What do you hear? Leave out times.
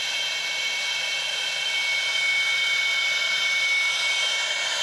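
Laser engraving machine running while it marks a steel gun receiver: a steady high whine over an even rushing hiss.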